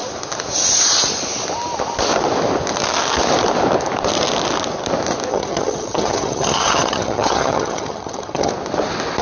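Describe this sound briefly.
New Year's Eve fireworks: a dense, irregular barrage of firecracker and rocket bangs.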